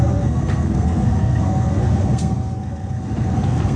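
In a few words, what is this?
diesel locomotive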